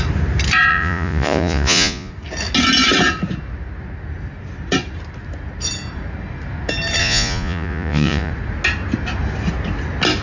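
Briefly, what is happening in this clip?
Steel tyre-changing hand tools working on a wheel: faint clicks over a steady low rumble.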